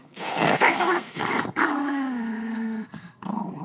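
A chihuahua growling: a harsh, noisy snarl for about a second and a half, then a longer, steadier growl.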